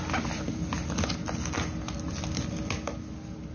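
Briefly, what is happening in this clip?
Crinkling with scattered crackles and clicks from a microwave-damaged Nike Shox R4 sneaker being flexed and handled, its melted, torn upper and sole rubbing and cracking.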